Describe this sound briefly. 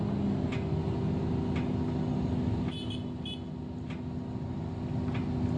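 Diesel engine of a Hitachi hydraulic excavator running steadily under load while it holds up a truck.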